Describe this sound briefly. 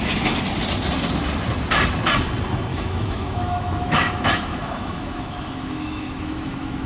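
A Bombardier CR4000 tram runs past over a steady rumble.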